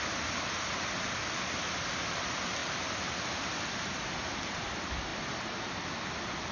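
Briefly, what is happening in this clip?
Steady rush of a small mountain stream cascading over rocks.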